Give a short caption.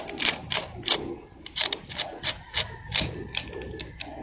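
Light clicks and clinks of metal parts knocking together in the hands as a metal chainsaw bracket is fitted onto an electric angle grinder, coming in irregular clusters with short pauses.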